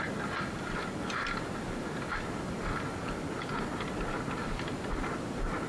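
Irregular light plastic clicks and taps of Nerf blasters, magazines and darts being handled.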